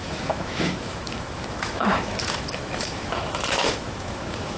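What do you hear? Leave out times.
Close-miked chewing of crisp Chicago deep-dish pizza crust, with sharp crunches scattered irregularly throughout as it is bitten and torn.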